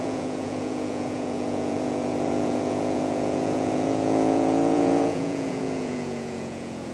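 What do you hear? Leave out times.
KTM 990 SMR's V-twin with a Leo Vince exhaust, heard from the bike at speed with wind rush.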